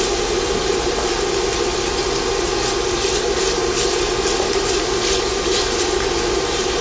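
Chopped smoked bacon sizzling and crackling as it begins to fry in an enamelled Dutch oven, stirred around the pot with a wooden spoon. A steady hum runs underneath throughout.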